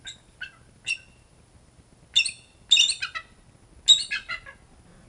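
Bald eagle calling: a few short high chirps, then three louder runs of rapid, high piping notes that step down in pitch.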